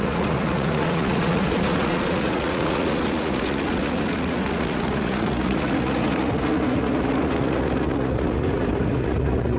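Vega rocket's P80 solid-fuel first-stage motor just after liftoff: a steady, dense roar of rocket exhaust with a deep rumble underneath, swelling slightly near the end.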